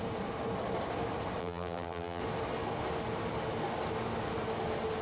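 Train passing on the railway line, a steady rumbling noise with a constant hum.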